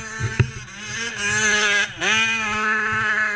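KTM 85 two-stroke motocross bike engine revving hard under acceleration: the pitch climbs, drops sharply about two seconds in at a gear change, then rises again. Irregular low buffeting of wind on the camera microphone runs underneath.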